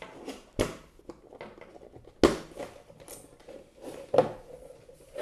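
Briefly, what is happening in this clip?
Wireless neckband earphones and their cable being pulled out of a moulded box insert by hand. It is a run of irregular scrapes, rustles and small clicks and knocks as the earbuds and cable catch and tap against the packaging.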